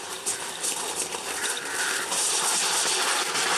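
A pair of racing bulls galloping past with their wooden sledge dragging over dry dirt: a rushing, rumbling noise that grows steadily louder.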